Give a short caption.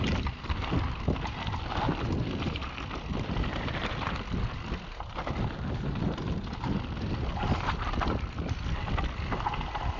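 Mountain bike ridden over a dirt trail: tyre rumble and a constant rattle of knocks as the bike goes over rough ground, with wind buffeting the microphone.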